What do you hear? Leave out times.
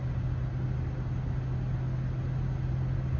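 Car cabin noise while driving on a snow-covered road: a steady low engine hum over rumbling road and tyre noise.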